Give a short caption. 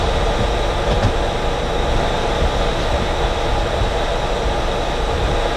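Steady mechanical hum with a few faint steady tones running through it, unchanging throughout.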